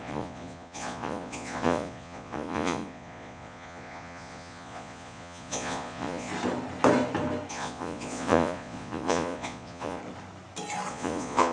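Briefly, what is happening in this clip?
A metal spatula scrapes and clinks against a metal kadai, stirring a thick chutney in irregular strokes.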